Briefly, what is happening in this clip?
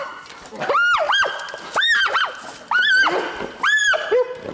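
Giant panda squealing in distress during a fight.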